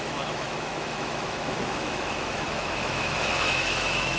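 Passenger boat's engine running steadily under way, over a steady rushing noise. A thin high whine grows louder in the second half.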